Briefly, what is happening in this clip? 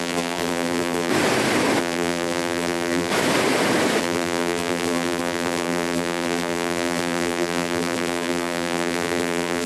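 Rushing water of a flowing stream.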